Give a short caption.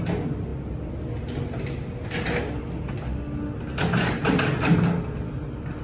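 Construction-site noise: a steady low machine rumble with scattered knocks and clanks.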